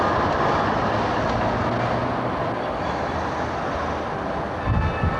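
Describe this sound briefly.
Amsterdam GVB tram passing close by, its wheels running on the rails, the noise fading as it moves away.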